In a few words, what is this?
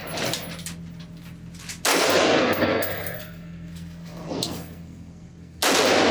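gunshot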